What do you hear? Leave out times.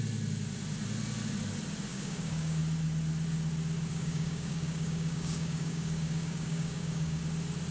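Lamborghini engine with a newly fitted aftermarket exhaust, idling steadily.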